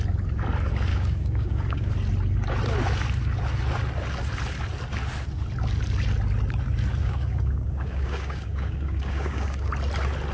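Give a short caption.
Water sloshing and splashing irregularly as a person wades through knee-deep muddy water, over a steady low rumble.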